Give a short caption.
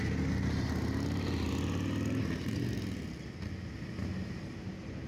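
Police motorcycle escort riding past.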